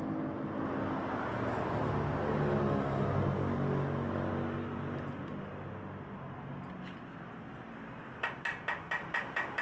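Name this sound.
hammer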